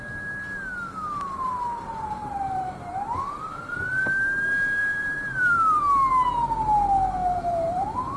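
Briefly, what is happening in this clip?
Emergency vehicle siren wailing, its pitch rising quickly, holding.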